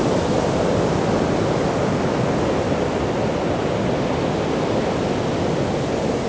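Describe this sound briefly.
Ocean surf breaking and washing up a beach.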